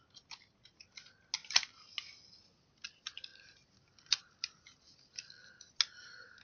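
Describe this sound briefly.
Plastic knight armour pieces being handled and clicked onto a Transformers Grimlock toy: a run of small clicks and rattles, with four sharper snaps spread through it.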